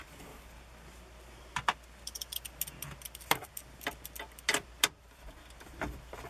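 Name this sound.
hand tool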